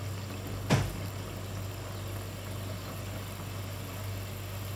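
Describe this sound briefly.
White cheese sauce heating in a nonstick frying pan over a gas flame, under a steady low hum.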